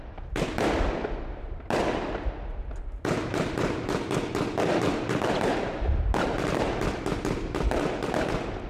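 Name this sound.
fireworks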